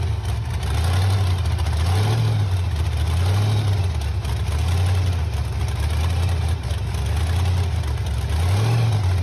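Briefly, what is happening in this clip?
Supercharged big-block V8 of a rat rod running loud after a cold start.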